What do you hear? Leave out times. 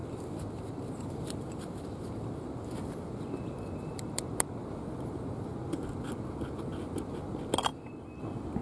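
Hands handling cloth bags and a small metal tin canister, with a few sharp clicks and taps as the tin is handled and opened, over a steady background hiss.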